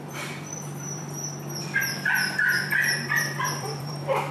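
Small dog yipping: a quick run of about six short, high-pitched yips starting about two seconds in, then a few more near the end.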